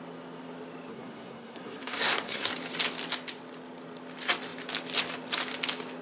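Bag of brown sugar crinkling and rustling in two bouts of a second or so each, as sugar is shaken out over the cake topping.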